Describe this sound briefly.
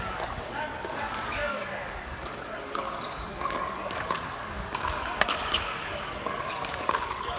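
Pickleball paddles hitting plastic pickleballs: sharp pops repeating through the rallies. People talk throughout in the background.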